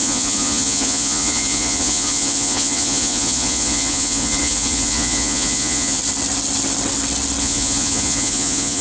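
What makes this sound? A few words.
machinery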